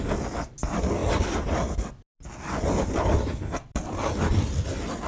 Sound effects > Objects / House appliances
Pencil scribble aggressively
Pencil scribbles/draws/writes/strokes aggressively.
write, draw